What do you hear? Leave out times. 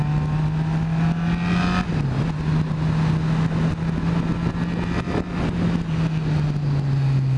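Motorcycle engine running under way.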